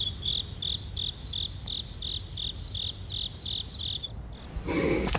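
Crickets chirping at night: repeated short, high chirps, a few a second, over a faint low hum, stopping about four seconds in. A brief burst of noise follows near the end.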